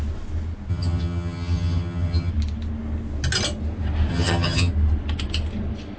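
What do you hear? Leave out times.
Metal hand tools clinking and a set of hex keys jangling as they are handled and sorted, in a run of short irregular clinks over a steady low hum.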